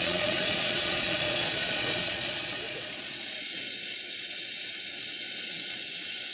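Steam hissing steadily from a standing narrow-gauge steam locomotive in steam.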